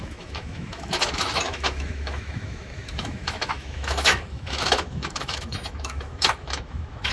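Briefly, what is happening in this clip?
Steel tie-down chain clinking and rattling against itself and the wooden trailer deck as it is pulled and wrapped around the truck's tow shackle, in irregular bursts.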